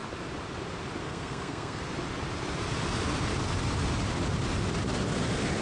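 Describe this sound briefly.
Sea surf.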